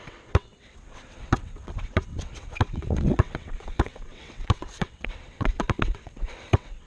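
Basketball being dribbled on an asphalt court: sharp bounces at an uneven pace of about one to two a second.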